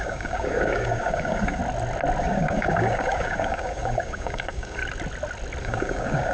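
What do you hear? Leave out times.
Muffled water movement heard through a GoPro's underwater housing while snorkeling: uneven sloshing and gurgling with many scattered small clicks and knocks.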